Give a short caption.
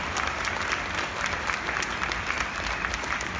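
Audience applauding steadily: dense, continuous clapping from a full hall.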